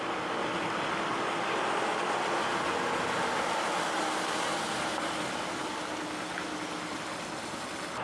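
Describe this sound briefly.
Mercedes-Benz heavy truck's diesel engine running at low speed.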